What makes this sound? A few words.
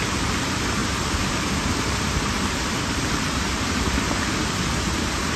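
hiss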